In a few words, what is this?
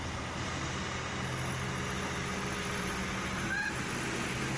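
truck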